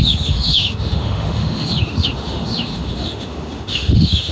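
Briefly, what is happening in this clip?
Domestic chicks peeping continuously, a rapid run of short, high, falling peeps.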